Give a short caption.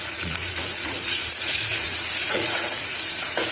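Chopped onions and ginger-garlic paste sizzling in hot oil in an aluminium pressure cooker, stirred with a steel ladle that scrapes and taps against the pot now and then. They are being sautéed until the raw smell of the ginger-garlic paste cooks off.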